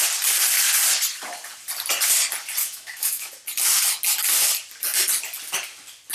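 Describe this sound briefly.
Foil wrapper of a 2020 Bowman Draft Super Jumbo trading card pack crinkling and tearing as it is pulled open by hand.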